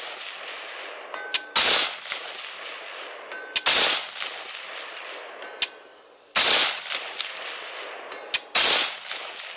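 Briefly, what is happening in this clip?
An ATI Alpha Maxx AR-15 rifle fires .223 rounds.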